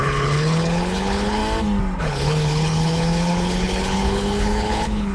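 Turbocharged 1.6-litre Mazda Miata four-cylinder under acceleration. The revs climb, dip at a gear change about one and a half seconds in, climb again, then fall away near the end.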